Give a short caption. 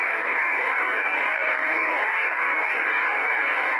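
Shortwave receiver in upper sideband on 4625 kHz giving a steady band of static hiss, with the buzzing tone of the Russian 'Buzzer' station (UVB-76) just barely above the noise floor.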